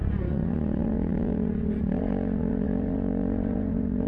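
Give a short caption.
Motocross bike engine being ridden hard on a dirt track, the revs repeatedly climbing and falling as the rider accelerates and backs off.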